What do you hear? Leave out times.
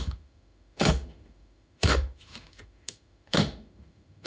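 Slime being squeezed and pressed by hand, giving off sharp pops and crackles in irregular bursts.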